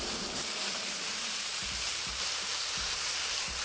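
Flank steak sizzling hard in oil and rendering fat in a very hot frying pan, a steady, spitting hiss as it is turned with tongs. A few soft low thuds come in the second half.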